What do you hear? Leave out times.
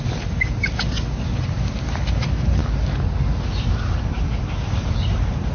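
Cockapoo puppies playing.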